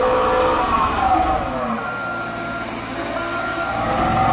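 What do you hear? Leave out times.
Cat CP563D smooth-drum vibratory compactor's diesel engine running at high speed with a steady whine.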